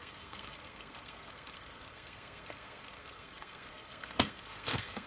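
Wet feathers being pulled by hand from a scalded chicken: faint soft tearing and squishing, with two sharper pulls or slaps close together near the end.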